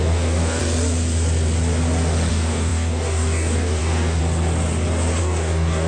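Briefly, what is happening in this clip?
A field of topless dirt late model race cars running hard around the track, their V8 engines blending into a loud, steady drone.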